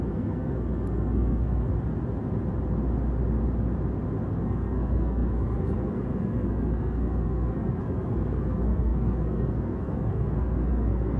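Jet airliner cabin noise in flight: a steady roar of engines and rushing air with a faint constant hum, and a brief click near the end.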